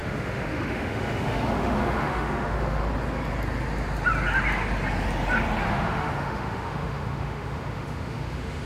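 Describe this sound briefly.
Road traffic: a steady low rumble of vehicle engines running and passing.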